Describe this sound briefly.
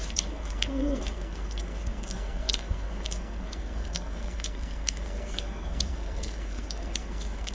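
Close-miked eating by hand: chewing and small wet mouth clicks as rice mixed with dal and fish is eaten, scattered all through.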